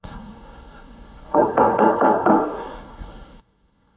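Four quick knocks on a door, about a quarter second apart, starting about one and a half seconds in.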